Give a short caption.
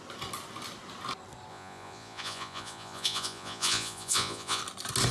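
Plastic clicking and rattling from the parts of an old ceiling fluorescent light fixture being handled, as fingers work its white plastic tube connector loose.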